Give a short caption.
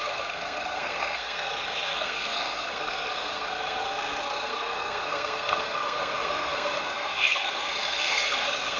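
Racing go-kart running at speed, heard onboard: a steady motor whine that rises and falls in pitch through the corners.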